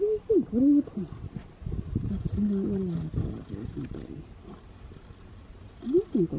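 A woman's wordless cooing and humming in three bouts of rising-and-falling calls, with low rumbling and rubbing as the colt's muzzle presses against the phone.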